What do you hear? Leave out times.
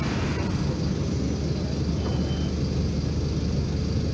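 Steady road traffic.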